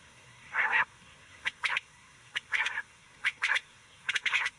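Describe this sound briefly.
Common quail calling over and over.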